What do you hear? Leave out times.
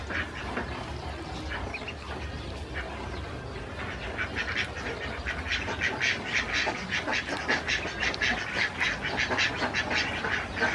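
A brood of ducklings peeping and pecking at food.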